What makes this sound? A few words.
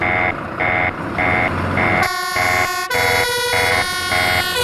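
fire alarm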